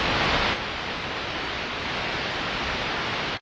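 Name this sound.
hiss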